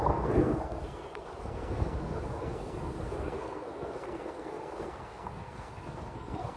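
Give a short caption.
Wind buffeting the microphone of a moving bicycle.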